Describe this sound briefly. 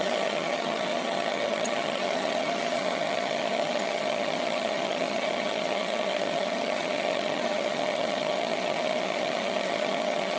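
Steady hum of workshop machinery, holding one constant tone with no change and no cutting.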